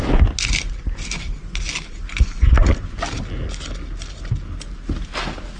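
Machete blade chopping and scraping into dry, stony soil while digging out an elephant foot yam tuber: a few irregular strikes with gritty scrapes between them, the loudest chop about two and a half seconds in.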